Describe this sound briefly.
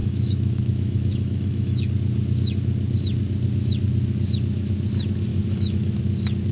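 Chicken chick peeping repeatedly.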